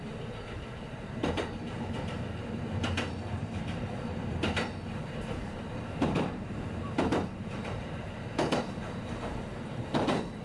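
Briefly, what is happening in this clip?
Kintetsu 22000 series electric train heard inside motor car Mo22117.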